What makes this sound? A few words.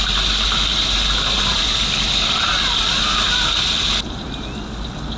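deep frying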